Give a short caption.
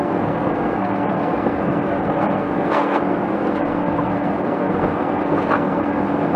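A steady mechanical hum made of several unchanging tones.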